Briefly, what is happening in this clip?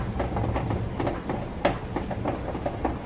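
Steady rain pattering, a dense scatter of close, irregular drop ticks over a soft hiss.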